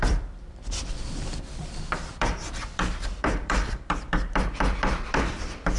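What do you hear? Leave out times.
Chalk writing on a blackboard: quick runs of taps and scrapes as characters are written stroke by stroke, with short pauses between the runs.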